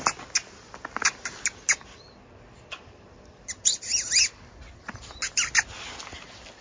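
Footsteps crunching in deep powder snow: a string of short, crisp crunches, some with a high squeak, thickest about three and a half seconds in.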